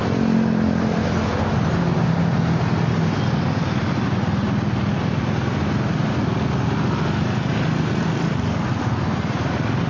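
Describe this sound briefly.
Motorcycle engine running steadily while riding along in traffic, with a steady rush of wind and road noise and the engines of the surrounding motorcycles.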